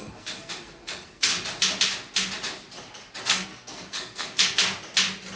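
Electric typewriter being typed on: irregular runs of sharp key strikes, several a second, broken by short pauses.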